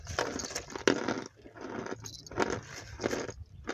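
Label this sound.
chewing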